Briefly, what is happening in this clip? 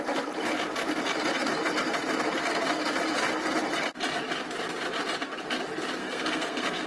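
3D printer running a print: its stepper motors whine in a cluster of tones that keep changing pitch as the print head moves back and forth over the layer.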